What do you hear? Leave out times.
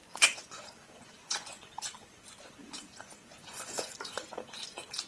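Close-miked chewing of rice and chicken curry eaten by hand, with soft, scattered mouth clicks.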